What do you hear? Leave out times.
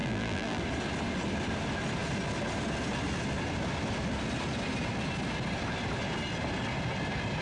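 Freight wagons rolling over a level crossing.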